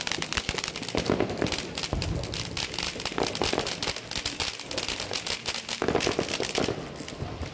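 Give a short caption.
Many fireworks and firecrackers going off at once.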